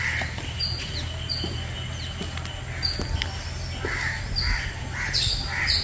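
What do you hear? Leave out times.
Birds calling outdoors.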